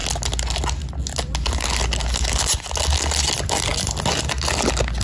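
Foil Panini Prizm basketball card pack being torn open along its tear strip and crinkled in the hands: a run of dense plastic crackling, with one sharper crackle about two and a half seconds in.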